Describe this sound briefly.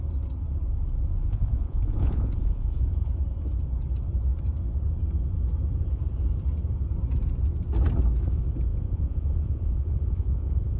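Steady low rumble of a moving vehicle, with a few brief knocks along the way.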